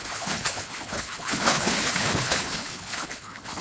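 German Shepherd splashing and pawing at the water in a plastic kiddie pool, with irregular splashes and sloshing as it moves through and out of the pool.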